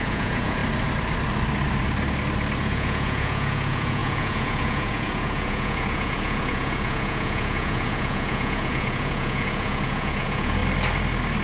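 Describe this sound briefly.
Linde forklift's engine running steadily at low speed as the truck manoeuvres.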